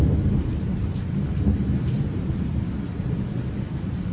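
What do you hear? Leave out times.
Heavy rain pouring steadily with rolling thunder.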